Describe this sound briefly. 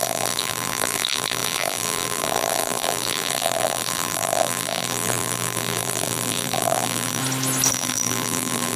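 Baby raccoon making soft, short purring chirps, irregularly spaced, with a few light clicks, over a faint steady hum.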